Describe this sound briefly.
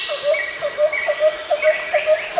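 Birds calling over a steady high insect chirring.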